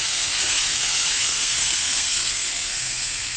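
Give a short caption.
KATO N-gauge 500-series Shinkansen model train running along its track with a steady whirring hiss.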